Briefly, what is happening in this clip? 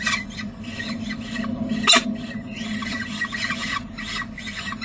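Peregrine falcon chicks calling rapidly and repeatedly while the adult tears prey for them at the nest.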